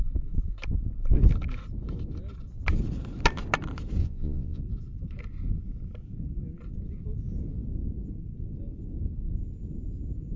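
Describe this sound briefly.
Wind buffeting an action camera's microphone, an uneven low rumble.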